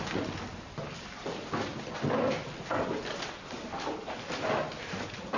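Scattered knocks, scrapes and paper rustles from a classroom of wooden desks during an exam, with one louder sharp sound about two seconds in.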